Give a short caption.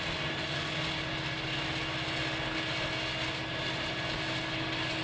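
Florida East Coast Railway diesel locomotives rumbling steadily as they pass close by. The chime air horn sounds a long blast, a short one and a long one, finishing the long-long-short-long grade-crossing signal, and the engine drone carries on as the train rolls past.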